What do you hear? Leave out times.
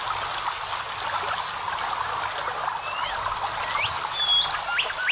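Steady rush of a waterfall with birds chirping over it.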